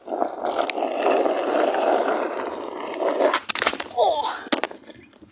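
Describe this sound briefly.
Small plastic cruiser skateboard rolling over rough asphalt.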